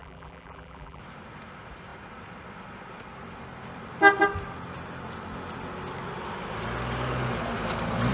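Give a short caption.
Ford Model T's four-cylinder engine running at road speed under heavy wind rush, heard from on board the open car.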